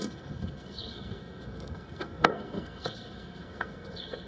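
Scattered light clicks and knocks from hands working on a plastic bellows fitting and its hardware, with one sharper knock about halfway through.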